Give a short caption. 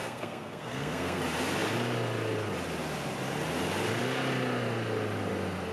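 Nissan Navara pickup stuck in mud, its engine revving in repeated surges that rise and fall in pitch while the tyres spin without grip in the mud and wet grass.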